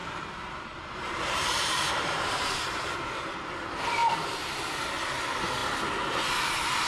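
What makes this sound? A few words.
steam locomotive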